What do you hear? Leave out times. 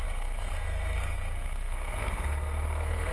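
BMW R1200RT's boxer-twin engine running under way, rising and falling in pitch as the motorcycle speeds up and slows through bends, under a heavy low rumble of wind on the microphone.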